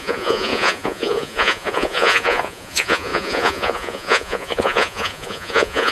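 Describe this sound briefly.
Close-miked chewing of a Korean bossam wrap, boiled pork rolled in a cabbage leaf, with a steady stream of crisp crunches.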